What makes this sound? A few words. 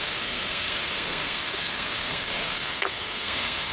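hair dryer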